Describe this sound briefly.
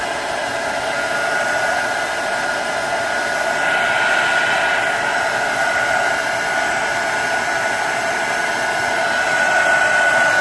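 Handheld electric dryer blowing hot air over freshly applied nail-art pen gel to dry it: a steady blowing noise with a high whine.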